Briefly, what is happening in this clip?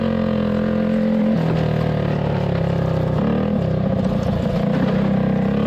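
Heavily modified single-cylinder clone go-kart engine, a bored-out 212 cc-type block with a decked, ported and polished head, running hard.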